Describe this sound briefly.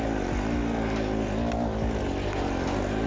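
Bajaj Pulsar NS200's single-cylinder engine running under load at low speed, its revs rising and falling as the motorcycle picks its way over a rough, rocky trail, with a few sharp knocks.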